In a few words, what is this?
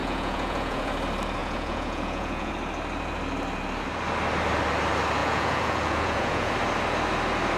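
tractor engine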